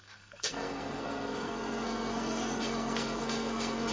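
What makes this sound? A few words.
toy steam engine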